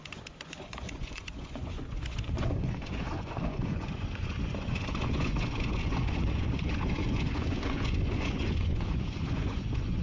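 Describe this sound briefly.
Mountain bike with Maxxis DHF tyres riding down a dirt trail: a continuous tyre rumble over the ground with the bike's parts clicking and rattling over bumps, and wind buffeting the camera microphone.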